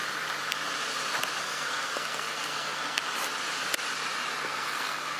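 Steady mechanical hum like a vehicle engine running, with a few faint ticks scattered through it.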